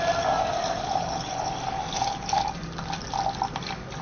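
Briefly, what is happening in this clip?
Water pouring in a steady stream into a large plastic water bottle, the pitch of the filling rising slowly as the bottle fills up.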